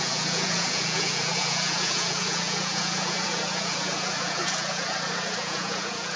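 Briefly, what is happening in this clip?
Steady outdoor background noise: an even high hiss with a low steady hum underneath, like distant traffic.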